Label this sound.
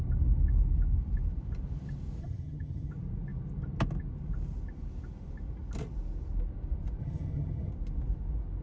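car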